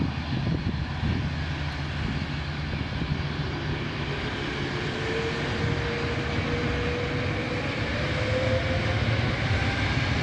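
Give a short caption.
Airbus A330-900neo's Rolls-Royce Trent 7000 turbofans at takeoff thrust as the jet starts its takeoff roll, with a whine rising in pitch and the engine noise growing louder as it comes past.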